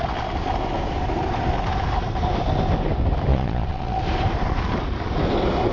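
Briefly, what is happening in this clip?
Wind rushing over an action camera's microphone together with skis hissing and scraping over snow during a fast downhill run, with irregular rough patches.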